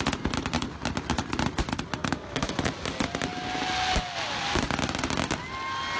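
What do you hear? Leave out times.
Fireworks display.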